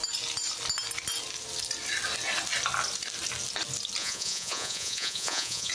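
Chopped garlic and sliced onion sizzling in hot oil in a wok, with a metal ladle scraping and clicking against the pan as it stirs.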